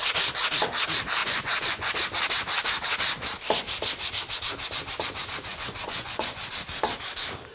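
Hand sanding block with sandpaper glued on, scuffed rapidly back and forth over a veneered marquetry panel, about six quick scraping strokes a second. It is scuff sanding through the gum tape on the thin veneer. The strokes stop just before the end.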